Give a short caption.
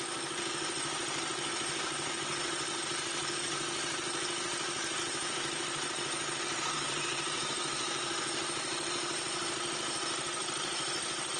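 A 10 HP single-cylinder diesel engine running steadily under load, belt-driving a 19 mm broom-handle dowel machine whose cutter heads spin as wooden sticks are fed through, with a steady whine over the engine's knock.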